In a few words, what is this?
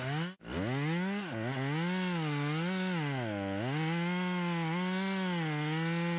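chainsaw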